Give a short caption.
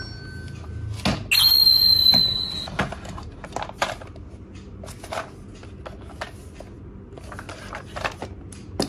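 Hard plastic toys being handled: scattered clicks and knocks.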